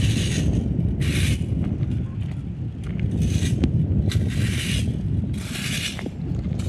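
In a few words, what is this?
rake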